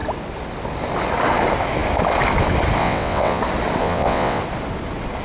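Reed and grass stalks rustling and scraping as a small boat is pushed through a dense reed bed, with a few short sharp scrapes along the way.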